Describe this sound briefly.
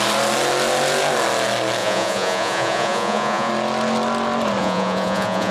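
Two drag racing cars, a vintage front-engine dragster and a supercharged V8 hot rod coupe, launching at full throttle. The engines run steady at the line.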